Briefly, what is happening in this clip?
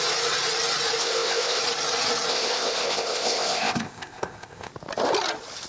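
Ice auger boring a hole through river ice.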